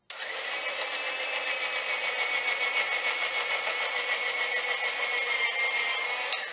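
Presto Salad Shooter electric slicer-shredder switched on just under half a second in, its motor running steadily with a high whine as jalapeño strips are pushed through the hopper and diced. It is switched off about six and a half seconds in and winds down.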